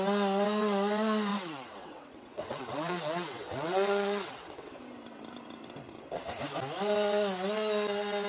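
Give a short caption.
Small handheld chainsaw cutting wood in several separate runs.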